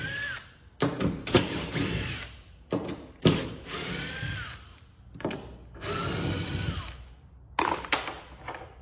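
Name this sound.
power drill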